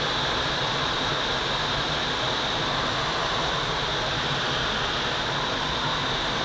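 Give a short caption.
Steady rush of air streaming past the cockpit of a Twin Astir two-seat glider in unpowered flight, descending on approach to land.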